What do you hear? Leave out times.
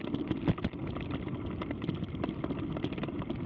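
Ride noise from moving fast over a rough trail: a steady rumble with many small rattles and knocks from the bumps.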